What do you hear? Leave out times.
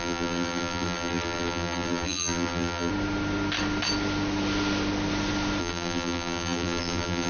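A steady mechanical hum.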